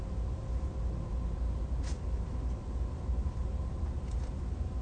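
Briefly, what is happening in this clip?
Cabin noise inside a moving AVE Series 103 (Siemens Velaro E) high-speed train: a steady low rumble with a faint steady hum, broken by a couple of brief sharp clicks.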